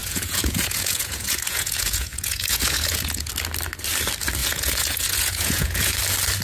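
Clear plastic wrap crinkling and tearing as it is pulled off a small cardboard box, a dense irregular crackle.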